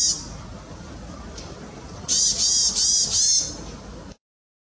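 Chestnut-bellied tit calling: one call at the very start, then a quick run of four calls about two seconds in. The sound cuts off suddenly near the end.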